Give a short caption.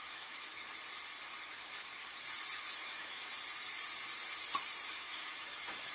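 Bathroom faucet running steadily into a sink, a steady hiss of falling water, with a few faint clicks and splashes as soapy hands are rubbed together under the stream.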